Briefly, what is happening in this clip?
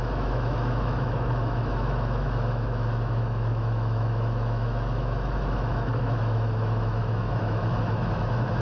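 Pure stock dirt-track race car's engine heard from inside the car, running steadily at moderate revs.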